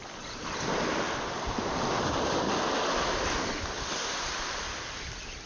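Small surf waves breaking and washing up onto a sandy beach, swelling about a second in, with wind buffeting the microphone.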